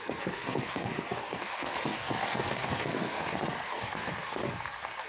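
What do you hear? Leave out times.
Rain falling on broad taro leaves and wet ground: a steady hiss with many irregular taps of drops hitting the leaves.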